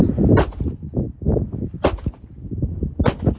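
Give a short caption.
A small snub-nosed revolver fired several times.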